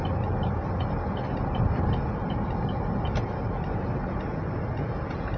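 Steady road and engine noise heard inside a car's cabin while it cruises on a highway at about 120 km/h.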